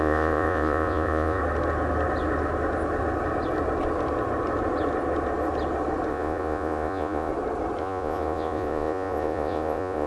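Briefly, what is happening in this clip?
G-scale model freight train rolling past: a steady humming drone with faint, regular ticks from the cars' wheels.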